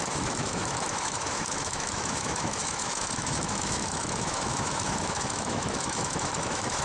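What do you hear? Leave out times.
Steady wind rush over the microphone mixed with tyre noise on asphalt as a bicycle coasts downhill at speed.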